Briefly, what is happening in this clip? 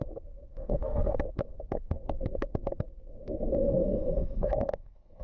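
Muffled underwater sound from a waterproof camera held submerged in a lake: a steady gurgling rumble of water moving against the camera, broken by many sharp clicks and knocks.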